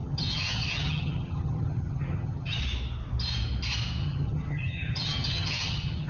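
Barn swallow nestlings calling from the nest: short, raspy chirps coming irregularly, about one or two a second, over a steady low hum.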